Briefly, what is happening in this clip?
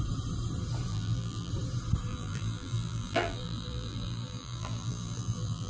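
Gas hob burner being lit on a Samus SM550 cooker.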